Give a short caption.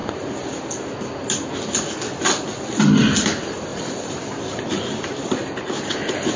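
Cardboard shipping box being handled and opened by hand: scattered rustles, scrapes and taps, with a few louder knocks.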